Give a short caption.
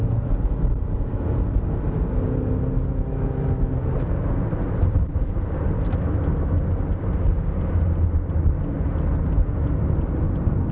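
Inside the cabin of a 2011 Toyota RAV4 on the move: its 2.0-litre engine running through the CVT, with a steady rumble of tyres and road.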